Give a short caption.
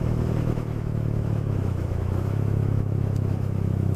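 Yamaha R15 V4's single-cylinder engine running through an aftermarket exhaust while riding, heard from the saddle.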